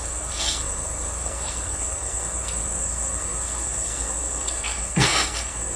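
A steady high-pitched drone runs throughout, with a few short rustling noises on top; the loudest comes about five seconds in.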